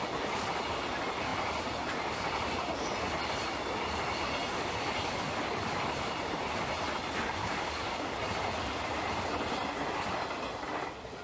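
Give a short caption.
Long container freight train rolling past at speed.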